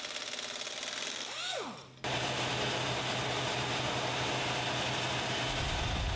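A power tool running with a rapid, even buzzing rhythm, winding down with a falling whine about two seconds in and cutting off sharply. It is followed by a steady, loud rushing noise of shop machinery with a low hum, which gets deeper near the end.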